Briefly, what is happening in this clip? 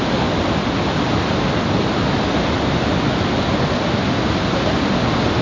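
Fast-flowing river rushing steadily through white-water rapids, a continuous even wash of water noise.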